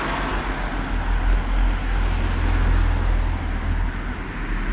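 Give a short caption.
Road traffic passing close by: several motor vehicles go by one after another, each swelling and fading.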